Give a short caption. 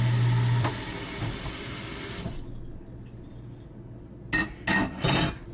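Kitchen faucet running as a plate is rinsed in the sink.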